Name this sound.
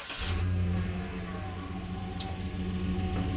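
SUV engine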